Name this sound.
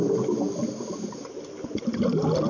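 scuba bubbles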